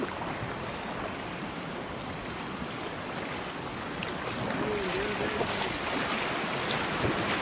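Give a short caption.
River current rushing past a whitewater kayak, with wind buffeting the microphone.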